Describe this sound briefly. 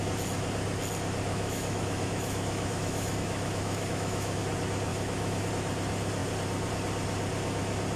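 Steady mechanical hum of workshop machinery.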